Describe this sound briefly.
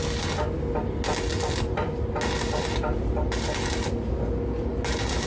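Arc welding on a steel boat exhaust pipe: the welding arc crackling and sputtering irregularly, with a few brief lulls.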